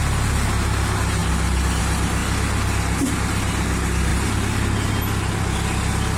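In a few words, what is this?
crane engine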